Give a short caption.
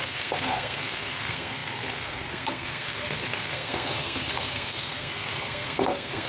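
A wooden spatula stirring pulao rice with peas and carrots in a hot nonstick pot, the rice sizzling steadily in the oil, with a few sharp knocks of the spatula against the pot.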